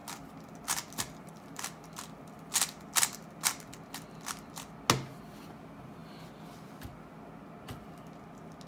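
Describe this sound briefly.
Plastic 3x3 speed cube being turned fast by hand: irregular clicks and clacks as the layers snap round, a few of them loud.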